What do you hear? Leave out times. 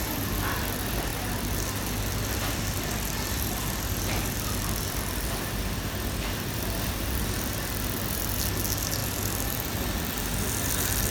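HY-139 automatic plastic zipper machine running, forming zipper teeth as the tape feeds through: a steady mechanical whir with a low hum and a few faint ticks.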